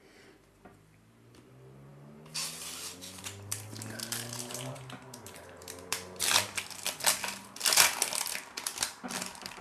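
2021 Topps Opening Day card pack wrapper being torn open and crinkled in the hands, a run of sharp crackles and clicks from the wrapper and the cards inside, loudest a little past the middle.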